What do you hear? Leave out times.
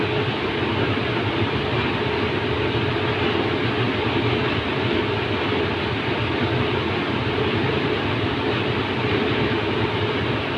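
Steady rumble and hiss of running machinery, unchanging, with no clicks, breaks or speech.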